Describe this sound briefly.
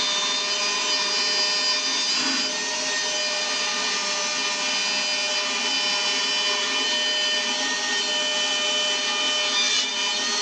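Metabo KFM 15-10 F electric edge milling machine cutting a chamfer into the edge of thick steel plate. Its motor whines steadily under load while the cutter grinds through the metal without a break.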